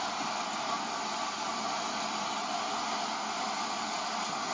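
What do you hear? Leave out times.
GWR 5205-class 2-8-0 tank locomotive.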